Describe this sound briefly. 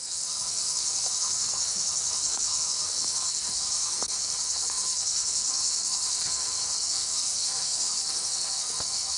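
A loud, steady chorus of cicadas, a dense high buzz that does not let up. A few faint clicks are scattered through it.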